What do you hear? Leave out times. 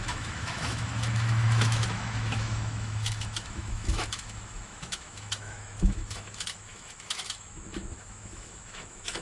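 Installation work on furnace ductwork: scattered clicks, knocks and metallic clinks over a steady low hum.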